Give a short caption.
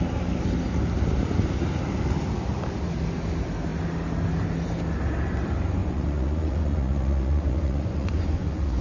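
Night-time city street ambience: a steady low rumble of road traffic, with cars driving past.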